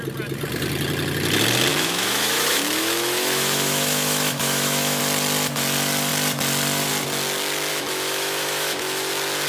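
Dodge Dakota pickup doing a burnout: the engine revs climb over about two seconds and are then held high and steady while the rear tyres spin and smoke on the pavement. The held revs break briefly several times.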